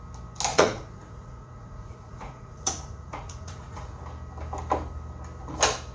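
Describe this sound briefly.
Irregular clicks and knocks of hands working at a wall-mounted plastic fiber-optic enclosure, fitting cable and parts into it.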